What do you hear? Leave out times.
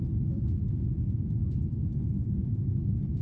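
Steady low rumble of engine and airflow noise inside the cabin of a Boeing 777-300ER in flight, on approach to land.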